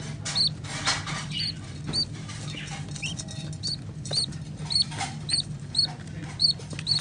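Budgerigar chicks in a nest box cheeping to beg for food: short, high, squeaky cheeps repeated about twice a second, with rustling in the wood-shaving bedding and a low steady hum underneath.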